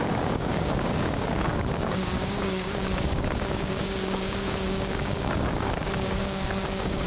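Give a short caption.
DJI Phantom quadcopter's electric motors and propellers buzzing in flight, picked up by the GoPro slung beneath it, with wind rushing over the microphone.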